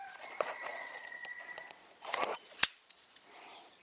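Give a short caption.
Handling noises of someone working at a jet ski's plastic hull: scattered clicks, scrapes and a short squeak.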